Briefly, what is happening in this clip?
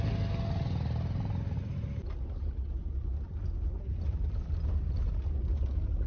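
A motor vehicle running on the road, a steady low rumble.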